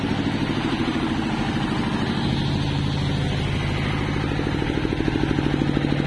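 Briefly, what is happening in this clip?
Motor vehicle engines running steadily, with motorcycles passing now and then, their engine pitch sliding up and down.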